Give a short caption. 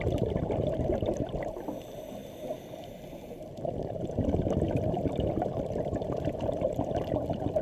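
Muffled, crackling rush of water heard underwater by a camera in its waterproof housing.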